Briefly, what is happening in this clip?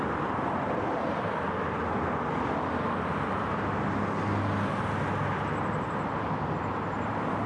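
Dense city road traffic: a loud, steady din of tyres and engines, with low engine hum swelling a few times as vehicles pass.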